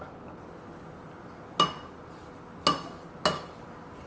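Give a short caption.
Metal spoon clinking against a glass mixing bowl while stirring a sauce: about twenty sharp clinks at uneven intervals, each ringing briefly.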